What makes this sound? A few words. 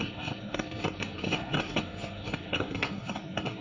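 bowl and utensil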